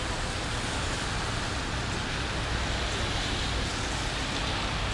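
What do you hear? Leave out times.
City traffic on a wet road.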